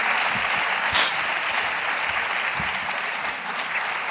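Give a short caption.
Audience applauding steadily, a dense crackle of many hands clapping.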